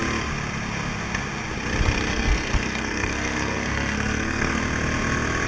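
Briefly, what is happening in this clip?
Go-kart engines revving, their pitch rising and falling over and over as the karts speed up and slow down, with more than one engine heard at once over a steady low rumble.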